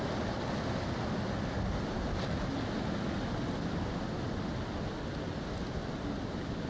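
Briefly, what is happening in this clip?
Surf breaking and washing up a sandy beach: a continuous rush of water that swells and eases as the waves come in, with wind noise on the microphone.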